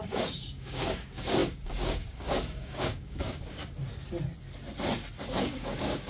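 Rhythmic scraping strokes, about two to three a second, with a short pause about four seconds in.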